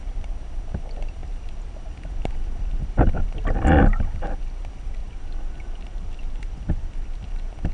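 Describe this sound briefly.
Stream water heard through a submerged camera's housing.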